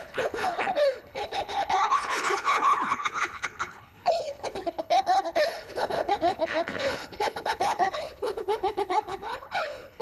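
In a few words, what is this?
laughter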